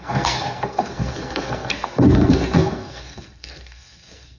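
Packaging wrap rustling and crinkling as an item is unwrapped by hand, with a louder dull thud of handling about two seconds in; it quietens near the end.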